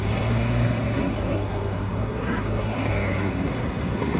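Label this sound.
backhoe loader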